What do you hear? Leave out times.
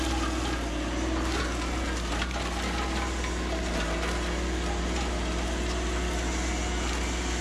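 CAT 304 mini excavator running steadily while its Blue Diamond hydraulic brush cutter grinds and splinters brush and wood, a constant crunching over a low engine hum.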